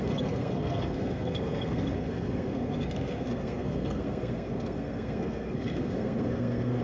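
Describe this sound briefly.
Vehicle driving on a gravel dirt road, heard from inside the cab: a steady rumble of tyres and engine, with a few sharp clicks.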